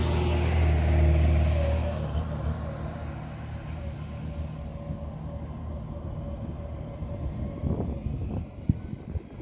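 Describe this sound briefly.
A heavy road vehicle passes close by.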